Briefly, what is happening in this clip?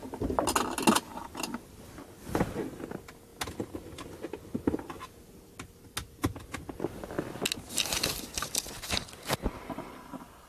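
Handling noise: irregular clicks, light rattles and rustling as small hard objects and cables are moved about and set down, with no regular rhythm.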